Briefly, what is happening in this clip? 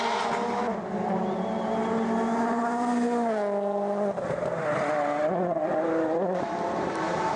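Rally car engine driven hard on a tarmac stage.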